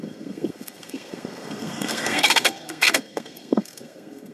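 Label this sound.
lug nuts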